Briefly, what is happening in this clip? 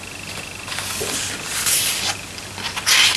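Glossy photobook page being turned: paper swishing and rustling a few times.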